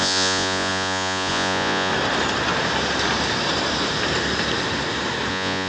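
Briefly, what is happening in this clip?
A narrow-gauge diesel train of the Matheran Hill Railway passing close by. Its locomotive engine runs and its coaches roll over the rails in a loud, steady rumble.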